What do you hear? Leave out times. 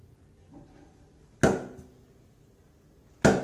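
Cricket bat striking a ball hung on a rope with straight-bat shots.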